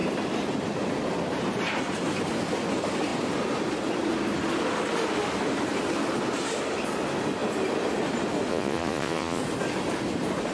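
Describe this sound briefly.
Freight cars of a mixed train rolling past at speed: a steady rumble of steel wheels on rail, with a faint click now and then as wheels cross rail joints.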